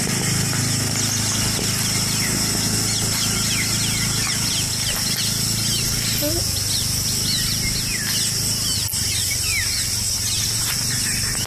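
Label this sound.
scooter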